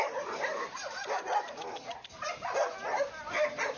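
Kennelled dogs, Belgian Malinois among them, barking and yipping continuously, many barks overlapping one another.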